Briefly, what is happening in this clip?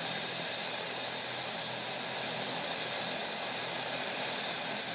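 Bell 427 helicopter's twin turboshaft engines running on the ground during startup with the main rotor turning: a steady high turbine whine over a broad rushing noise, with no rise or fall in loudness.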